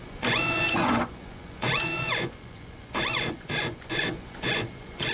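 Stepper motor of the CNC-converted mini mill jogging the X-axis table in seven short moves, each a whine that rises in pitch, holds and falls away, the last few moves shorter. A few sharp clicks are heard among the moves.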